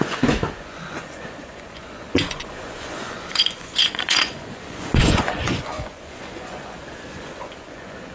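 Metal clicks and clinks of an engine main bearing cap being lifted off the crankshaft and handled against the block, with a few short ringing clinks about three to four seconds in and a duller knock about five seconds in.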